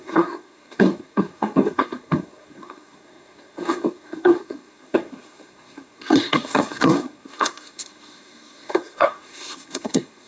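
Irregular knocks and clatter of hard objects being handled and set down on a wooden tabletop, in scattered clusters with short silences between, the loudest a little past halfway. A large benchstone and its wooden box are being brought out and opened.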